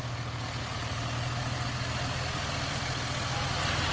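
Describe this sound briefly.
Dodge Ram 3500 dually pickup's engine running steadily as the truck rolls slowly past at close range.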